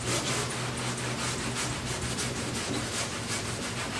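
Cloth rag wiping the glossy black cowling of a Mercury Pro XS outboard, a faint repeated rubbing over a low steady hum.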